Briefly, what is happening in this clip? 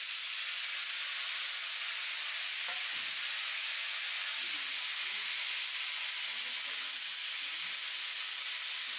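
Sliced spiny gourd and bitter gourd stir-frying in hot oil in a pan, a steady loud sizzle with stirring.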